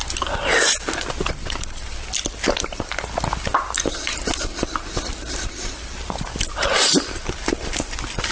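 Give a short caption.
Close-up mouth sounds of eating soft durian flesh: wet biting, chewing and lip-smacking.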